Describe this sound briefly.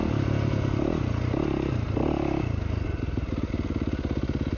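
Dirt bike engine running under a rider's throttle on a rough rocky trail, its pitch rising and falling again and again as the throttle opens and eases off.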